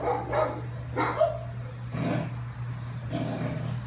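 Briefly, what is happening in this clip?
Siberian husky vocalising.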